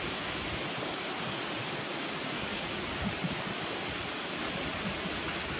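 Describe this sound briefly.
Steady, even outdoor hiss, strongest in the high range.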